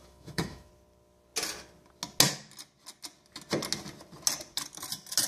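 Irregular metallic clicks and clinks as a Vanjen-style tool-less clamp is worked loose and off the ridged joint of polished aluminum intercooler piping. The clicks come thicker and faster in the last few seconds.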